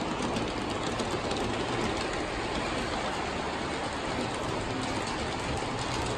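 G scale model train running on the layout's track: a steady rumble of wheels on rail with a few faint clicks.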